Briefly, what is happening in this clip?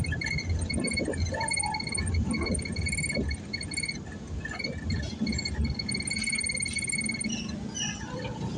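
Low engine and road rumble inside a moving car's cabin.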